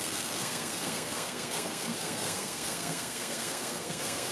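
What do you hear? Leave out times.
Heavy rain falling on a car's windscreen and roof, heard from inside the moving car as a steady, even rush peppered with small ticks, mixed with tyre noise on the waterlogged road.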